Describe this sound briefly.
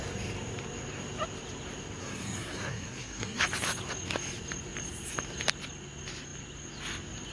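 Crickets trilling in a steady, high, even chorus.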